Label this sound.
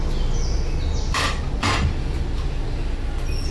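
kitchen utensils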